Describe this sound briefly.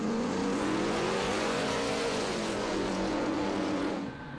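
A car engine revving.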